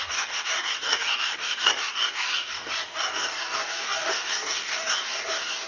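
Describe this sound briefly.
A wet flat stone rubbed back and forth on the rusty metal face of a rotary table, stoning off rust and burrs.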